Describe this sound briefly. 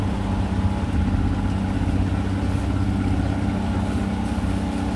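Outboard motor running steadily, driving a wooden boat through the water.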